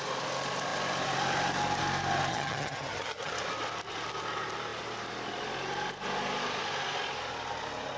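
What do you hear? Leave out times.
Golf cart's small engine running while it tows a logging-chain drag.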